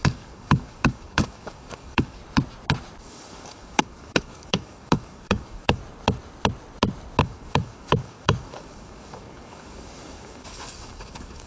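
Small axe striking a wooden stick: a run of sharp, evenly spaced knocks, about three a second, with a short pause about two and a half seconds in, stopping well before the end. Faint rustling follows near the end.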